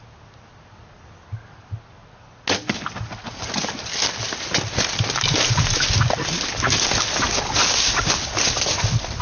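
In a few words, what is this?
running footsteps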